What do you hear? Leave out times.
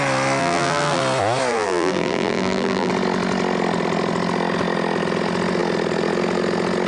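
Stihl Wood Boss two-stroke chainsaw cutting into a wooden tree stump, run at high revs with its pitch falling back and climbing again several times as the throttle is eased and reopened.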